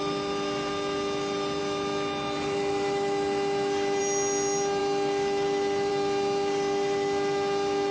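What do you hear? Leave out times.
CNC router spindle running at a steady high speed, a constant high-pitched whine with several tones, as its cutter carves a relief pattern into a wooden board.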